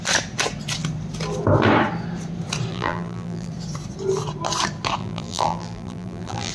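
A tarot deck being handled and shuffled: a run of quick, sharp card clicks and snaps, a longer rustle about one and a half seconds in, then scattered clicks as a card is drawn off the deck, the sharpest near five and a half seconds in.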